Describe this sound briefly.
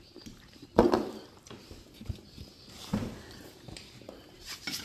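Close-up eating noises: chewing, lip smacks and finger sucking, with a few sharp clicks.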